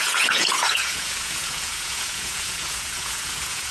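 Shrimp frying in hot oil in a wok: a faint, steady sizzle. There are crackles and clicks in the first second as the shrimp are turned over with a silicone spatula.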